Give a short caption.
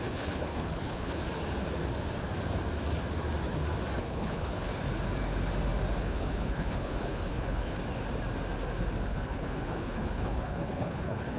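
Boat engine running at slow cruising speed, with water churning in its wake and wind on the microphone.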